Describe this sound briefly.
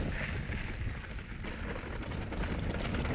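Mountain bike riding over a rough dirt singletrack: a continuous dense rattle of small knocks over a low rumble as the bike and its loaded handlebars shake over the ground, with trailside brush scraping past the bike and rider.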